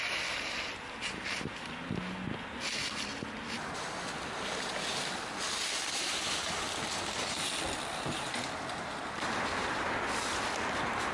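Mountain bike tyres rolling over a dirt trail strewn with dry leaves, a steady noise that grows fuller later on, with a few knocks from the bike and ground.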